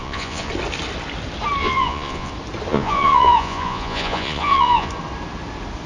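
A gull calling four times, about every second and a half, each call a short drawn note that bends down at its end. Steady rush of river water underneath.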